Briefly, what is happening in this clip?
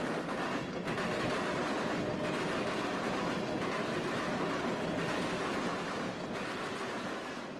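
Norfolk Southern freight train passing close by.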